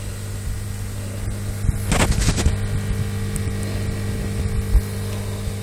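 Steady low electrical hum, with a short crackle a little over one and a half seconds in.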